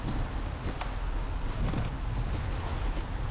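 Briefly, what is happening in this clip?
Steady deep rumble of wind and riding noise on a bicycle-mounted action camera as the bike rolls slowly over wet brick paving, with scattered small knocks from the bricks.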